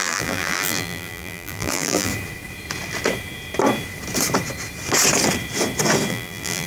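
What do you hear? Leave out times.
Irregular scratching and rustling of sketchbook paper being handled close to the microphone, in uneven bursts. Under it runs a faint, steady high-pitched whine.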